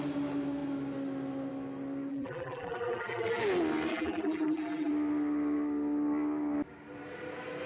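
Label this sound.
racing motorcycle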